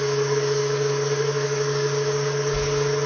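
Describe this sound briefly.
Homemade Tesla turbine spinning at 15 psi near 9,000 rpm. It gives a steady whine that creeps slowly up in pitch as it keeps gaining speed, over a hiss.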